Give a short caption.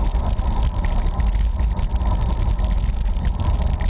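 Wind buffeting the microphone of a camera on a moving bicycle: a steady, loud, low rush, with a few faint clicks.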